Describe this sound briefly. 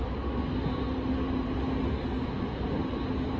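JR East 209 series 2100-subseries electric commuter train heard from inside the car while running between stations: a steady rumble of wheels on rail with a constant hum.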